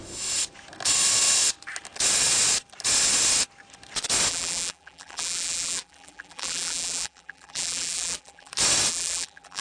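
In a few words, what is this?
electric ratchet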